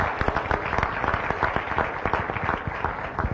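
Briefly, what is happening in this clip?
Audience applauding with many hands clapping.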